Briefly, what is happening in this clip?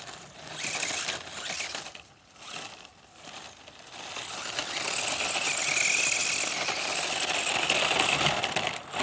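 2WD radio-controlled car driving, its motor whining in bursts of throttle with short pauses between.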